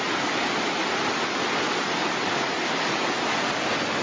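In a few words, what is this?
waterfall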